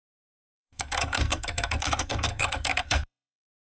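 Computer keyboard typing: a quick run of keystrokes starting about a second in and stopping abruptly about two seconds later.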